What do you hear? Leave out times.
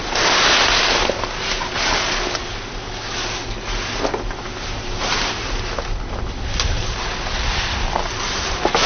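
Footsteps and rustling through tall dry grass in uneven swells.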